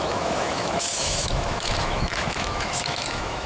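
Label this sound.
spray can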